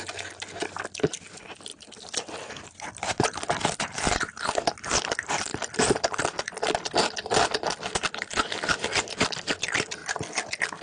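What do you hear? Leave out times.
Close-miked chewing of a mouthful of fried rice and spicy marinated crab: a steady run of wet smacking and crackling mouth sounds.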